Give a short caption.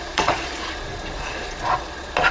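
Wooden spoon stirring chopped tomatoes and green peppers frying in olive oil in a frying pan, the vegetables sizzling quietly.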